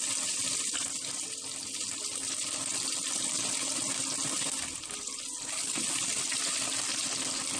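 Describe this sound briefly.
Steady sizzle of food frying in hot mustard oil in a pressure cooker.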